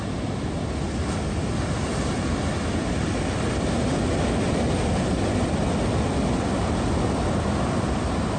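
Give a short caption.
Ocean surf washing onto a beach: a continuous rush of breaking waves that slowly swells and eases, with some wind noise on the microphone.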